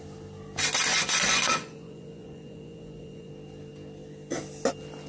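A brief scraping, rustling burst of a utensil and plastic mixing bowl being handled as flour is added to génoise batter, ending in a sharp click. A softer rustle and a single click follow near the end.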